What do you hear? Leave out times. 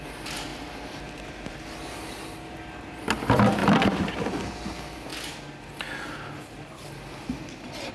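Scattered knocks, clicks and rubs of metal parts being handled, as tap handles are screwed back onto stainless beer faucets.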